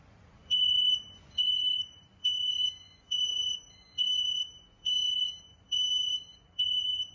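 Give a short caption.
Wireless barbecue thermometer's target-temperature alarm beeping.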